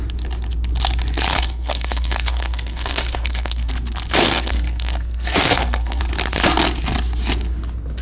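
Plastic trading-card pack wrapper (a Panini Mosaic football bonus pack) torn open and crinkled by gloved hands: a dense crackle with several louder rips.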